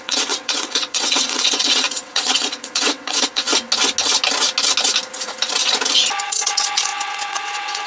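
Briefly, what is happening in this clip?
Hand tools scraping and paring oak. First come many quick, light strokes.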